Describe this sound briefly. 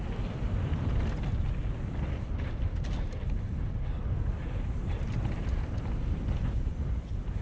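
Wind buffeting the action camera's microphone as a mountain bike descends a wet trail, over a constant low rumble of tyres and ground noise, with scattered short rattles and clicks from the bike over bumps.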